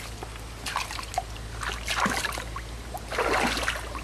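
Water sloshing and splashing in a few separate surges as someone wades through a shallow, muddy stream.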